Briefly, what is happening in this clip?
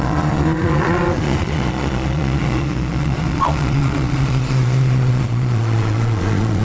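Honda Hornet motorcycle's inline-four engine heard from the saddle under way.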